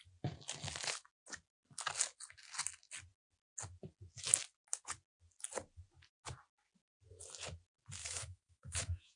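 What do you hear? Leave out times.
Glossy slime being pressed, squeezed and folded by hand, giving faint, irregular sticky crackles and squelches.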